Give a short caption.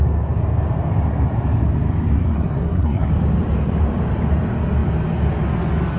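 Boeing 737 jetliner on final approach with its gear down, passing low overhead on its engines.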